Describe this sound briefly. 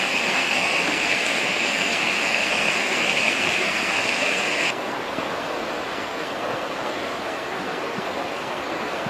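A river flowing, a steady rushing water noise.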